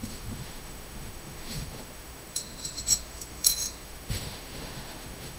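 Several faint metallic clinks, bunched in the middle, as small steel screws are dropped into the screw holes of a nitro engine's aluminium cylinder head.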